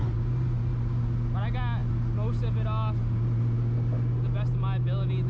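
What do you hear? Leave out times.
Supercharged 5.4-litre two-valve V8 of a 1999 Mustang GT cruising, a steady low drone heard from inside the cabin.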